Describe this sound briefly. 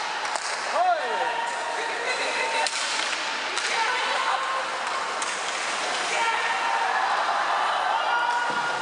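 Live ice hockey game sound: indistinct spectator voices throughout, with scattered sharp knocks of sticks and puck on the ice and boards.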